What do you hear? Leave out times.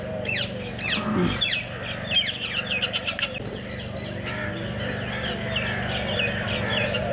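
Several birds chirping and calling.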